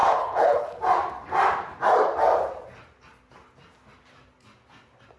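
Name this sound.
dog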